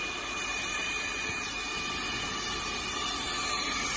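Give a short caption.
Hightex S350 hot-air seam sealing machine running: a steady hiss of hot air from the nozzle over a machine hum.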